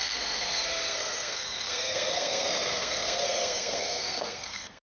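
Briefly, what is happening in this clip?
Electric hand drill boring screw holes through a wooden frame strip. Its motor whine rises and falls in pitch as the speed and load change.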